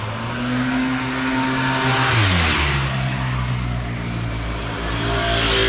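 Street traffic passing close by: a vehicle engine's steady hum drops in pitch about two seconds in as it goes past, with tyre noise swelling around three and again around five and a half seconds in.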